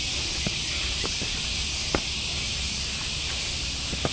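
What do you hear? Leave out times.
A steady, high-pitched chorus of rainforest insects, with a faint regular pulsing, drones without a break. Light footsteps on a dirt trail sound faintly under it.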